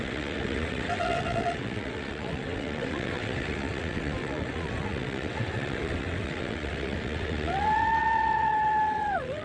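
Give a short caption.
Steady running and road noise from a moving vehicle heard from inside at an open window.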